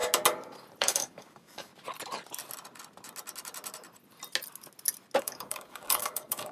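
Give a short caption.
Hand tools working the steel hydraulic fittings of a mini excavator's thumb as a fitting is loosened and turned: repeated short bursts of quick, even ratchet-like clicking.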